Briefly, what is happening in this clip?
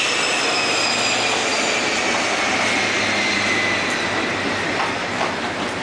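Diesel engine of a GNER InterCity 125 (Class 43) power car pulling away under power, its high whine rising in pitch.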